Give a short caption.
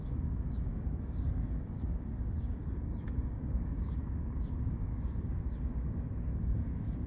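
Freight train of boxcars and refrigerator cars rolling past at steady speed.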